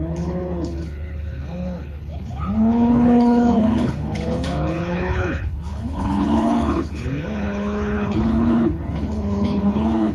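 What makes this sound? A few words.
cattle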